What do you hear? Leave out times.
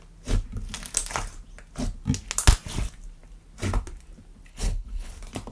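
Thick glossy slime being pressed, poked and folded by hand, giving a busy run of wet clicks, pops and crackles as trapped air bursts.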